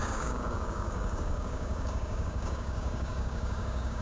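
Honda CRF motorcycle engine running at low revs as the bike slows toward a queue of traffic, easing off. A rush of wind on the microphone dies away about half a second in.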